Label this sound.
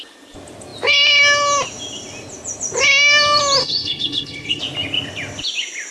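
cat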